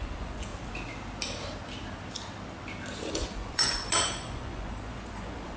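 A metal spoon clinking against a dish during a meal: a few short, sharp clinks, the loudest two close together about four seconds in.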